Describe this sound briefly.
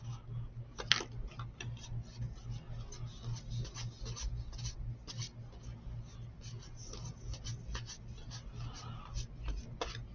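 Cardboard baseball trading cards flipped and slid through by hand: a run of soft, irregular card-on-card flicks and rubs.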